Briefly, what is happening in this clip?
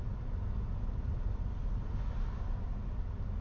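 Steady low rumble of a Mercedes-Benz Actros truck under way: engine and road noise heard from inside the cab.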